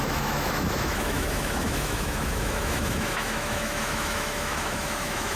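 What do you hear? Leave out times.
Steady wind and sea noise aboard a sailing catamaran under way, with wind rumbling on the microphone.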